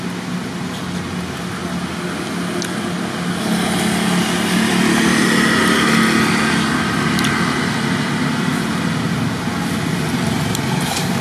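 A motor vehicle's engine running, growing louder from about three seconds in as it passes, over steady outdoor background noise, with a few faint clicks.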